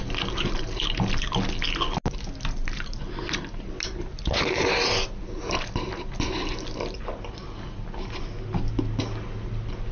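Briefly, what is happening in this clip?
Close-miked wet chewing and lip-smacking of oily mutton curry and rice, with the squelch of fingers mixing the gravy-soaked rice.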